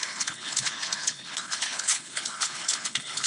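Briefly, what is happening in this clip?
Small motors of a homemade walking robot whirring, with rapid, irregular clicking and clattering of its plastic parts as it moves.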